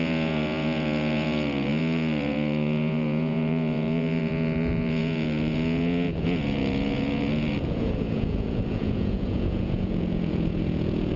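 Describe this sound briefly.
1999 Yamaha WR400F's single-cylinder four-stroke engine pulling hard under load up a steep sand dune.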